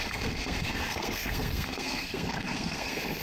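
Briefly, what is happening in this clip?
Yeti SB5 full-suspension mountain bike rolling fast down a dirt and rock singletrack: tyres running over dirt and stones and the bike rattling, with sharper knocks as it hits bumps, loudest a few times.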